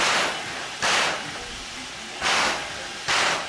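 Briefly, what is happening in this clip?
Steam locomotive C11 325 giving off rhythmic bursts of steam.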